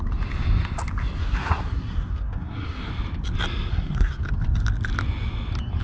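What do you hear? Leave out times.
Wind rumbling on the microphone, with scattered light clicks and scrapes of pliers working a hook out of a small jack's mouth.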